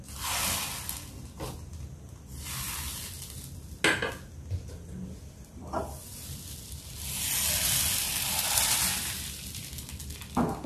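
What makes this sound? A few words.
batter sizzling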